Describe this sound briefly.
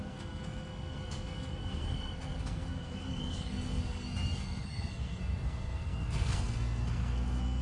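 Cummins ISBe220-31 diesel engine of an ADL Super Pointer Dart bus running under way, with a steady high whine over the rumble, in an engine the uploader calls trashed.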